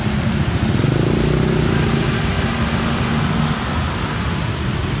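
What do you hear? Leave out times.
Road traffic: motorbikes and cars passing on a city street.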